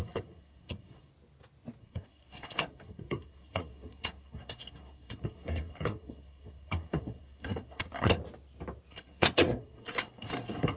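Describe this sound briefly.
Irregular clicks, knocks and rattles of hands handling plastic parts and a wiring harness with its rubber boot in a car's engine bay.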